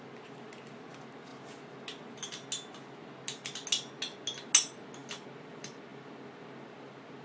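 Irregular light metallic clicks and clinks of tools and hardware being handled at the cylinder head of a Yamaha Towny moped engine during reassembly, bunched in the middle, with the sharpest about four seconds in.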